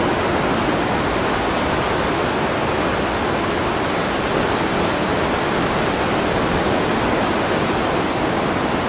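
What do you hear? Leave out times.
Ocean surf.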